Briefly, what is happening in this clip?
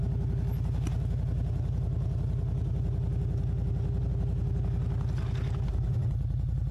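CFMOTO ZFORCE 950 HO Sport side-by-side's engine running steadily as it drives.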